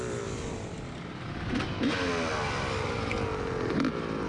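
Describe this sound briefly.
A vehicle engine running hard under load.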